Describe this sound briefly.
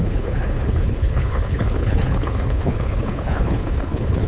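Steady wind buffeting on the microphone of a moving enduro motorcycle, with the bike's engine running underneath it.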